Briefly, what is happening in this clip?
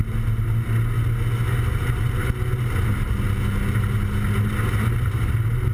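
Toyota 86 / Scion FR-S heard from inside the cabin at track speed: a steady, heavy low rumble of wind and road noise, with the car's 2.0-litre flat-four engine running underneath.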